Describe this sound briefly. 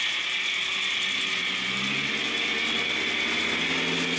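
Regner Lumber Jack live-steam locomotive running around a loop of garden-railway track: a fast, even mechanical chatter from its little engine and running gear over a steady hiss.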